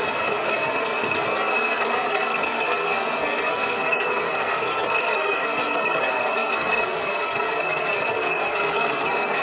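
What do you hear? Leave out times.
Electric mixer running steadily, its motor giving a constant whine as the metal shaft stirs a thick white slurry in a plastic drum.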